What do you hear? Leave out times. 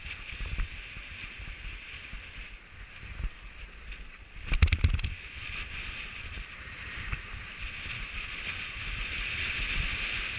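Mountain bike running fast down a dirt singletrack: tyre rumble and the bike rattling over the ground, with steady wind noise on the microphone.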